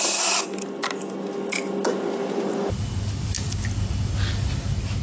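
A cordless ratchet whirs for about half a second at the start, spinning out the 8 mm bolts on a diesel fuel filter housing. A few light clicks and knocks of the plastic housing and its fuel pipes being handled follow.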